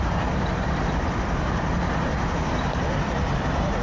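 Steady low rumble of a train.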